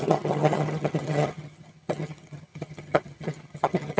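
Food processor motor running, blending apple, banana and soaked dates into a runny paste. The motor is steady for about the first second and a half, then heard only in choppy fragments over the video call.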